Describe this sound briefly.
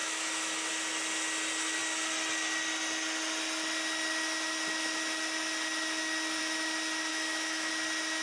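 Homemade bee vacuum's motor running, pulling bees off the comb through a smooth hose.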